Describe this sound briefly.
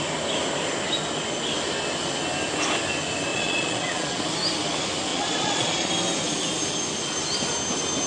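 Steady outdoor ambience of a wooded park: an even background hiss and hum with faint steady high tones, like insects, and a few short high chirps from birds scattered through it.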